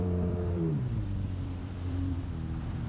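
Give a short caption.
An engine running.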